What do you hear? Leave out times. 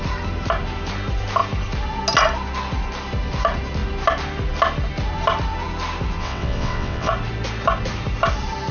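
Chef's knife dicing an eggplant on a wooden cutting board.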